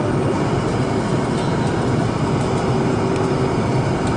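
Steady cabin roar of an Airbus A330-200 descending to land: its Rolls-Royce Trent 700 engines and the rushing airflow, with a faint steady hum underneath.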